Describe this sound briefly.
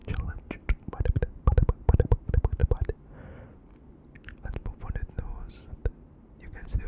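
Close-microphone ASMR whispering with wet, clicking mouth sounds.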